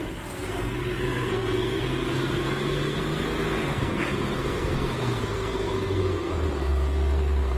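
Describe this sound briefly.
Hino cargo truck's diesel engine running and revving as it pulls up a ferry loading ramp.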